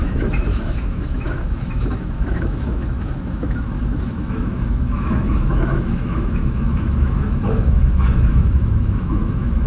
Van Buren Trail, South Haven, Michigan, USA - Van Buren Trail Fence
Contact mic recording from fence along Van Buren Trail
23 July, ~15:00